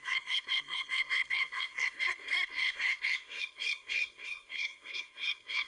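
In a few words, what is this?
falcon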